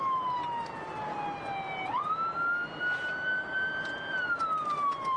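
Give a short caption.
Emergency vehicle siren wailing from the responding vehicle. Each cycle jumps up quickly, holds briefly.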